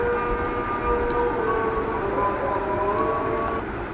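A drawn-out pitched tone with several overtones, held steady at first and then drifting slowly in pitch, fading out shortly before the end.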